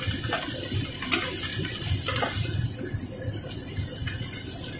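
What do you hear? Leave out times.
Cauliflower and carrots sizzling and bubbling in a hot pan with a little water, a steady hiss broken by scattered knocks and scrapes of a wooden spatula stirring against the pan.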